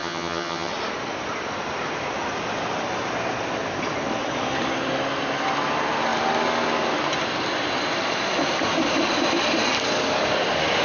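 Road traffic driving across the railroad crossing once the gates are up. A car engine's note rises and falls in the middle, followed by a brief pulsing engine throb and the louder noise of more cars approaching near the end.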